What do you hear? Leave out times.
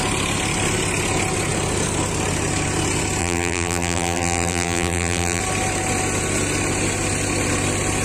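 Multicrop thresher running steadily with its driving engine: a continuous, even mechanical drone with a steady hum.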